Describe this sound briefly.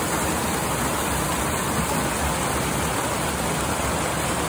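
Steady rush of stream water tumbling over rocks in a small cascade.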